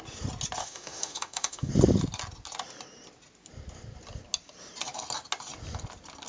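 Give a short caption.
Plastic model kit figure being posed by hand: irregular small clicks and taps of plastic joints and parts being moved, with a few soft low thumps.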